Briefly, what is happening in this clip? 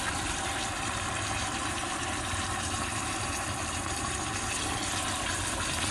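Stir-fry sauce simmering in a miniature wok: a steady bubbling sizzle.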